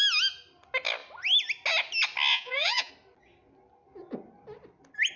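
Indian ringneck parrot calling close up. Its loud squawks swoop up and down in pitch and come in quick clusters, with a pause of a second or two past the middle before a final burst near the end.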